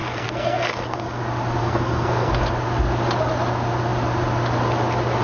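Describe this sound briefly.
Steel fish tape being worked from its reel, a continuous scraping rattle with small clicks, over a steady low hum.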